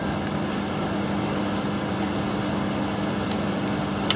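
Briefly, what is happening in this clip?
A steady mechanical hum, with a few light clicks and clinks as the compression gauge and its hose are handled.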